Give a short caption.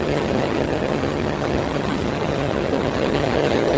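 Empty steel hopper cars of a freight train rolling past, their wheels clacking over the rail joints.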